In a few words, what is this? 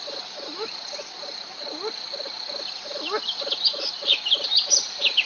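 pheasant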